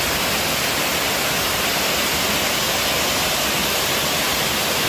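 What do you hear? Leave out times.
River water rushing down a small rocky waterfall, a steady, unbroken rushing noise.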